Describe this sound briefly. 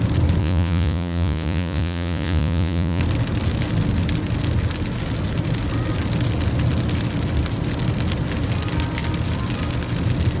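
Rain falling on a car's windshield and body over the steady low rumble of the car and its tyres on a wet highway, heard from inside the cabin.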